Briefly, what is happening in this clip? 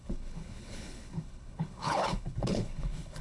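Plastic shrink wrap being ripped off a sealed box of trading cards.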